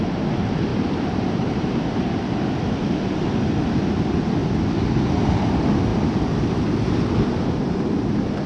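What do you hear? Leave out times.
Ocean surf washing and churning close around a GoPro's microphone, with wind buffeting the mic.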